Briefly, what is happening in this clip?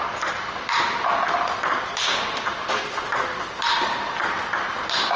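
Table tennis balls clicking in quick succession: a ball robot feeds topspin and the player drives each ball back with a XIOM Janus DF 1.5 rubber on a Hallmark Aurora blade, with sharp ticks of ball on racket and on the table.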